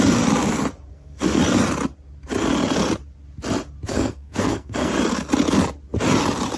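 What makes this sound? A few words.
pet hair remover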